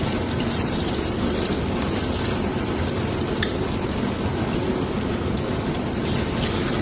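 Chicken frying in oil: a steady sizzle with fine crackles, and one sharp click about three seconds in.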